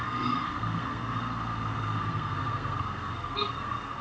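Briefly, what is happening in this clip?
Motorcycle running at riding speed in city traffic, heard from the handlebars as steady engine, road and wind noise with a steady high hum.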